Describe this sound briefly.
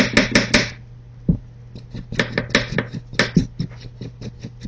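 A carrot being peeled against a plastic cutting board.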